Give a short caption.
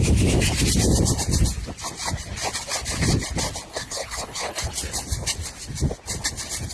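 Footsteps through tall dry grass: stems crunching and swishing against legs and clothing at a walking pace, with soft thuds of footfalls.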